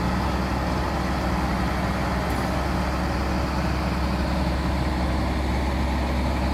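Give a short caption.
Hino FG8J dump truck's diesel engine running with a steady low drone, powering the hydraulic hoist as the loaded tipper body is raised to dump sand.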